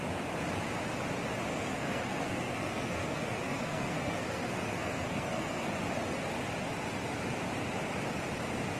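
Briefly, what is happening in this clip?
Waterfall pouring down onto rocks with the stream rushing over the boulders below: a steady, even rush of water.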